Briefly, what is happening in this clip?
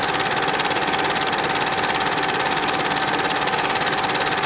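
Super 8 film projector running: a steady mechanical whir and clatter with a constant high hum over it.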